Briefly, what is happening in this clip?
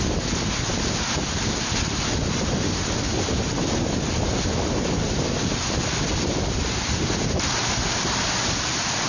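Heavy rain pouring steadily.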